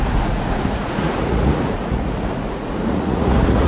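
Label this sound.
ocean waves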